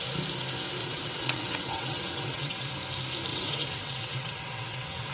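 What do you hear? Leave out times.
Crinkling and rustling of a plastic pouch being handled and opened.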